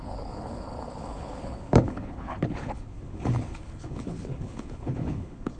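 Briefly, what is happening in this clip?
Soft rustling of bedding and small knocks as someone shifts in a bed and picks up a phone.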